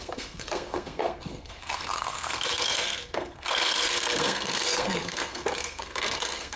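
Skittles poured from a cup, rattling and clicking onto the plate of a waffle iron, with crinkling handling noise; the rattle is densest around the middle.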